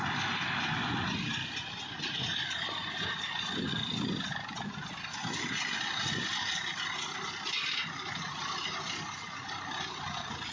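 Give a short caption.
Massey Ferguson tractor's diesel engine running steadily as it pulls a baler through straw.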